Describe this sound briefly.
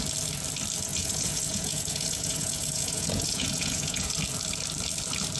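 Kitchen tap running a thin, steady stream of water into the sink.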